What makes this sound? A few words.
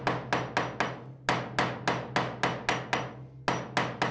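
hammer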